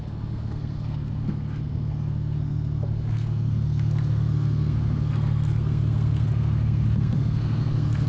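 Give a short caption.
Small boat under way, its motor running with a steady low hum, with light splashes and ticks of water against the hull.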